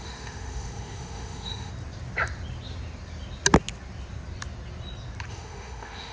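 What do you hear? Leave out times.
Riverside background: a steady low rumble with faint bird calls, and a few sharp clicks.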